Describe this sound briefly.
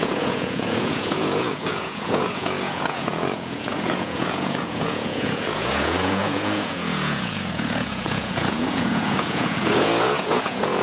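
Engines of vintage British trials motorcycles revving up and down in short blips, with some clatter.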